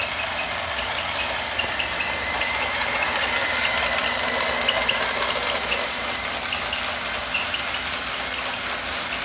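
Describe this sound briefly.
LEGO steam locomotive running along plastic LEGO track.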